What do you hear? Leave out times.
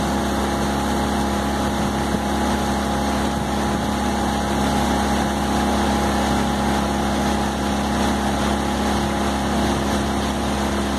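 Small outboard motor running steadily at a constant cruising speed, a continuous hum with a noisy rush of air and water over it.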